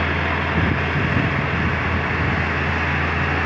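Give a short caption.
LiuGong B160C crawler bulldozer's diesel engine running under load in a steady low drone as the dozer pushes earth with its blade.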